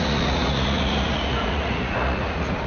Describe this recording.
equipment used: Olympus LS-10 & OKM Binaurals, Building construction in Chinatown... Walking a block up St-Laurent from Avenue Viger and arriving at a restaurant.